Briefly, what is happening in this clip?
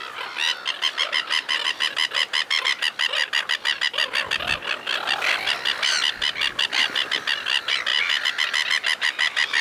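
Silver gulls calling.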